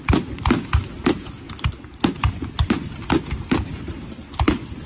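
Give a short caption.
Aerial firework shells bursting in a rapid, continuous barrage.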